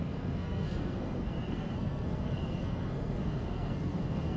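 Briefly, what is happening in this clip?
FPV racing quadcopter's motors and propellers.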